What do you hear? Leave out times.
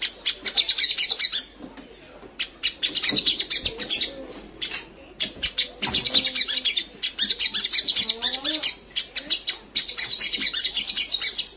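Olive-backed sunbird singing.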